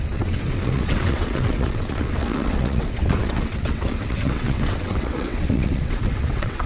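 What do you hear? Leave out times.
Wind rushing over the camera microphone as a mountain bike runs fast down a dirt trail, with the tyres rolling on dirt and the bike rattling over bumps.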